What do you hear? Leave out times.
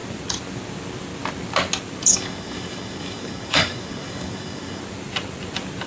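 Sparse, irregular small clicks and taps of screws and fingers working on a laptop's plastic underside.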